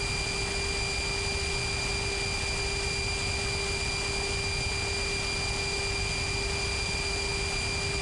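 Steady rushing noise of a military jet's cockpit in flight, with a few thin, steady whining tones on top.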